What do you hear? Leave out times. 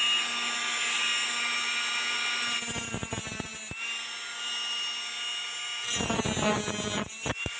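RS775 DC motor with a small metal-cutting disc spinning up.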